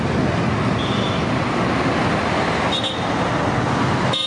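Steady noise of road traffic with two brief high beeps, about a second and three seconds in; the background changes abruptly just before the end.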